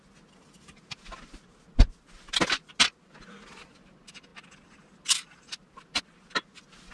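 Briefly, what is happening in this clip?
Clicks, knocks and short scrapes from handling a rifle and a metal cleaning rod, as the rod is run down the barrel from the muzzle to knock a bullet stuck in the chamber back out.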